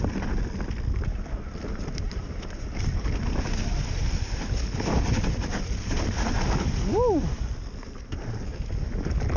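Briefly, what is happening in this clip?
Wind buffeting the microphone of a camera on a mountain bike riding down a dirt trail, with the tyres rolling over dirt and fallen leaves.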